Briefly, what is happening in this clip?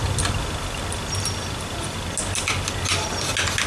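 Small sharp clicks and taps of a screwdriver and screws against a metal laptop drive caddy as a solid state drive is screwed into it. A few scattered clicks.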